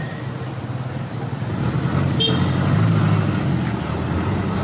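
Isuzu Elf light truck's 4HL1 four-cylinder diesel engine running as the truck pulls away into traffic, now pulling with its low-power wiring fault fixed. A single brief high beep, like a small vehicle horn, sounds about halfway through.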